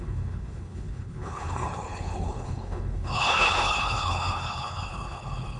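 A man breathing deeply through his open mouth, two faint long breaths, the second longer and louder, starting about three seconds in.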